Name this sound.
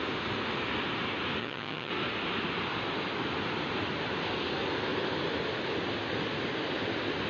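waterfall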